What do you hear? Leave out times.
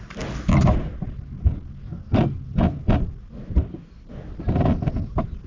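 Several sharp knocks and thuds close to the microphone as the camera is handled and moved.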